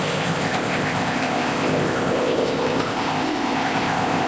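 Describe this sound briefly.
A field of limited sprintcars racing on a dirt oval, several V8 engines running hard at once. Their overlapping engine notes rise and fall as the cars go through the turns.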